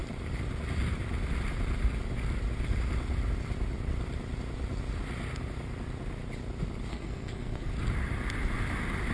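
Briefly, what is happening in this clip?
Wind on the microphone and water rushing past the hull of a small sailboat heeled over and driving through choppy water.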